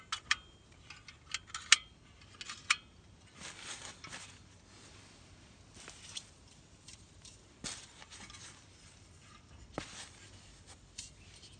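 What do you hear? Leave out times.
Metal clicks and clinks as the fold-out pot supports of a portable butane camping stove are opened and a gas cartridge is handled.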